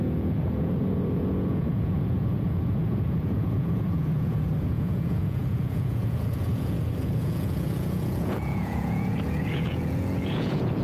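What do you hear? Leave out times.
Ducati Hypermotard 698 Mono's single-cylinder engine running under way at track speed, rising in pitch several times as it accelerates. Heavy wind rush buffets the helmet-mounted microphone throughout.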